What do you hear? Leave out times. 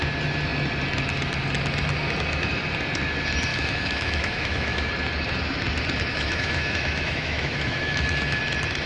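HO-scale model covered hopper cars rolling past on track, a steady rumble and clatter of their wheels on the rails, with a faint thin high tone that comes and goes.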